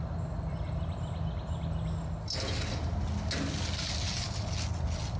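Footsteps crunching through dry pine straw and fallen leaves, about one step a second, starting about halfway through.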